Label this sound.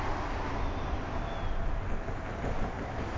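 train horn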